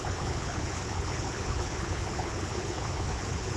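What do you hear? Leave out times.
Steady rushing of water in an aviary stream, with a few faint, short high chirps from birds now and then.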